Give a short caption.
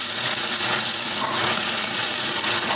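Electric arc welding on the steel loader arm.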